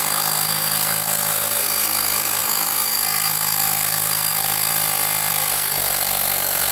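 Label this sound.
air compressor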